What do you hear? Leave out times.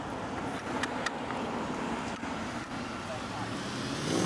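Modded Mercedes-Benz C63 AMG's 6.2-litre V8 with aftermarket exhaust accelerating hard.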